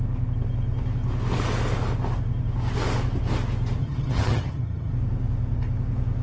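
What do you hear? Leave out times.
Tent rain fly fabric rustling and swishing in several bursts as it is folded and gathered up on a concrete floor, over a steady low hum.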